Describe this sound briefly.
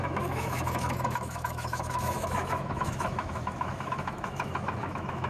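Diesel engine of construction machinery running under load, with metallic clanking and rattling throughout.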